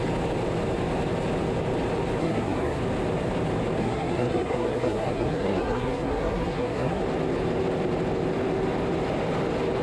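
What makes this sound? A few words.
combine harvester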